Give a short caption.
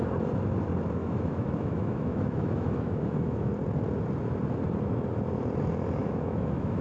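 Motorcycle engine running at riding speed over a steady rush of noise.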